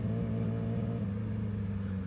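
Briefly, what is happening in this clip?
Yamaha R6 motorcycle engine running at low revs.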